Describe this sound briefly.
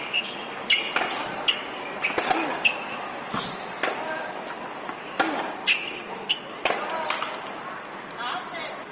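Tennis rallies on an outdoor hard court.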